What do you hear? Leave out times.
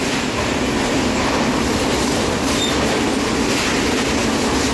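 Passenger train running, heard from a carriage window: a steady rumble of wheels on the rails.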